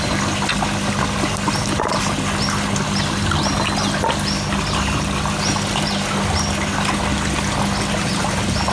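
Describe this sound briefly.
Steady pouring, trickling water at a fish pond.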